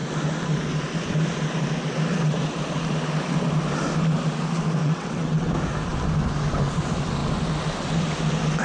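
Small moorland stream running over rocks, a steady rushing, with a steady low hum underneath and a brief louder noise near the end.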